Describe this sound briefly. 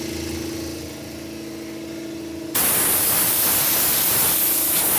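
An electric compressed-air blower clears a computer keyboard.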